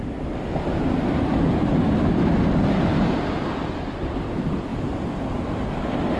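Ocean surf washing onto a beach, with wind buffeting the microphone; the rush swells about one and a half seconds in and again near the end.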